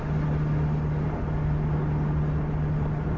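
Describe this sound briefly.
Coach diesel engine running steadily under load at cruising speed, heard from inside the cab as a continuous low drone with road rumble.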